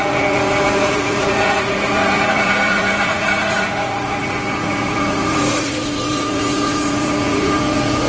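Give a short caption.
ShopBot CNC router spindle running with a steady whine while its bit mills along the edge of a thick wood slab, jointing it, over the rushing noise of the cut.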